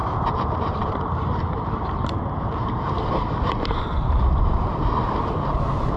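Steady wind noise on an action-camera microphone, with the low rumble swelling about halfway through, and a couple of sharp clicks.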